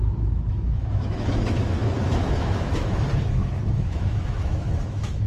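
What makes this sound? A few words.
garage door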